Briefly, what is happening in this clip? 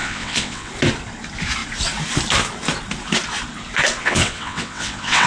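Dehner leather boots stomping and grinding a tub of ice cream on a flattened cardboard box: irregular crunches, cracks and wet squishes of the crushed carton and soft ice cream.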